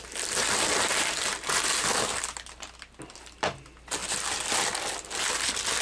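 Amazon padded plastic mailer crinkling and rustling as it is handled and its contents taken out. About three and a half seconds in comes a single sharp knock, a small cardboard lure box set down on the counter.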